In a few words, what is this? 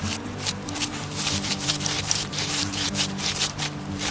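dog digging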